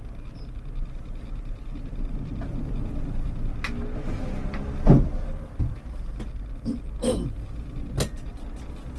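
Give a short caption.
Berlin tram heard from inside the driver's cab: it stands with a low hum and occasional clicks.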